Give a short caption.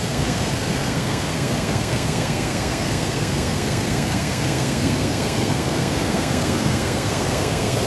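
Steady rushing of the Düden waterfall's water flowing and cascading.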